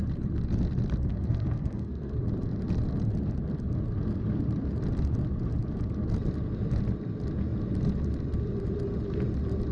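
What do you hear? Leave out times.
Mountain bike rolling over a gravel road: a steady low rumble of tyres and wind on the microphone, with many small rattles and clicks from the bike.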